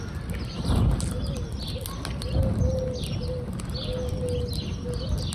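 Birds in the background, with a dove cooing in a series of low notes through the second half and small birds chirping. Two low rushes of sound come about a half and two and a half seconds in.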